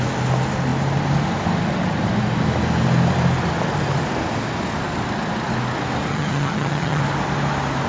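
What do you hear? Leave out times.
City street traffic noise: a steady wash of passing cars and other vehicles.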